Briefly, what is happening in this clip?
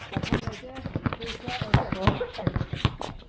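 Several basketballs being dribbled at once, a stream of irregular, overlapping bounces, with voices in the background.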